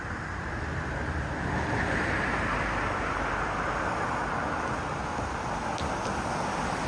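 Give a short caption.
Street traffic noise.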